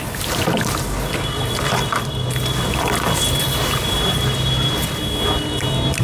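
Hands swishing, patting and scooping through wet charcoal-sand slurry in a plastic tub, giving irregular soft splashes and wet squelches. A faint, thin, steady high tone runs underneath from about a second in until near the end.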